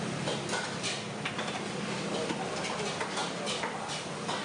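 Metal ladle, plates and pots clinking in quick, irregular knocks at a street-food stall, over a steady murmur of voices.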